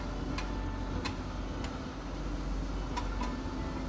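About five light, irregularly spaced clicks of a metal spatula against a flat-top griddle as food is turned on it, over a steady low hum.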